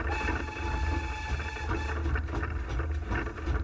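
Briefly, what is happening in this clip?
Peckett & Sons saddle tank locomotive Ashington No.5 running, heard from its footplate: a loud, steady rumble of the engine and wheels on the rails.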